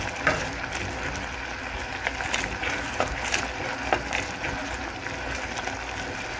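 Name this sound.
boiling jam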